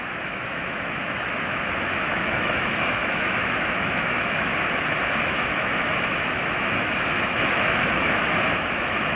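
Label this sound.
river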